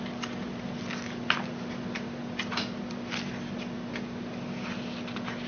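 Sticker book pages being turned and handled: scattered light paper rustles and soft crisp flicks, over a faint steady low hum.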